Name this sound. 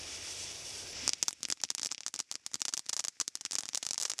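firework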